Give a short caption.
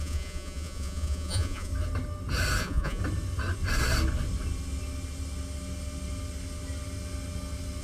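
CNC machining centre running with a steady low hum.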